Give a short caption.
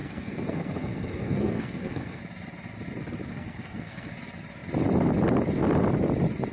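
Wind buffeting the microphone.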